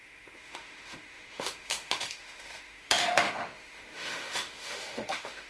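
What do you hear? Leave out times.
A cardboard shipping box being cut open with scissors and its lid pulled up: scissor snips, cutting and scraping on the taped cardboard.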